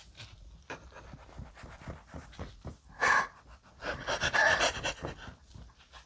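A knife sawing through the crust of a triangular fried bibim bread, a run of small crackling, scraping ticks. Short breathy bursts of laughter come about three and four seconds in.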